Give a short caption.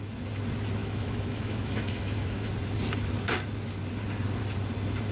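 Steady low hum of butcher-shop refrigeration, with three sharp knocks of a boning knife and pork leg against a plastic cutting board.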